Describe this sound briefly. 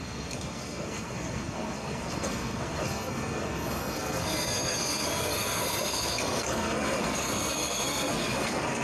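A narrow-gauge class 75 diesel locomotive pulls its train into a station, its engine and wheels rumbling louder as it approaches.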